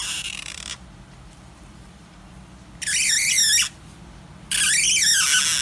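Black felt-tip marker squeaking across card as lines are drawn: four strokes of about a second each, the first right at the start, each a high squeal that wavers up and down in pitch with the stroke.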